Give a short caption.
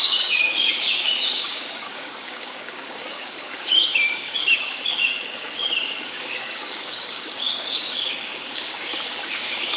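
Many small birds chirping at once in a dense, overlapping chorus over the steady rush of running water.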